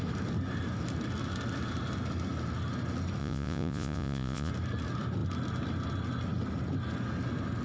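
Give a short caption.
Steady road and engine noise heard inside a car cruising at highway speed: a constant low drone with tyre noise.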